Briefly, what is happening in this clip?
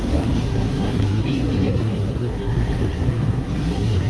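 Street traffic: motor vehicle engines running and passing by.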